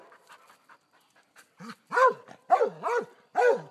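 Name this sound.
dog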